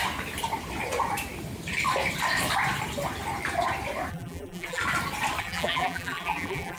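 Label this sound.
bath water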